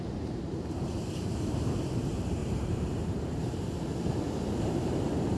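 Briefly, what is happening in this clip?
Steady rushing of ocean surf mixed with wind buffeting the microphone.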